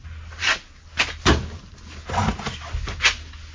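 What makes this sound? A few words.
torque wrench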